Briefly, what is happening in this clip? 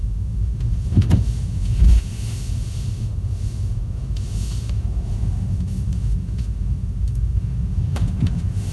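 Low road and tyre rumble inside a Tesla's cabin as it drives slowly, with scattered knocks and thumps.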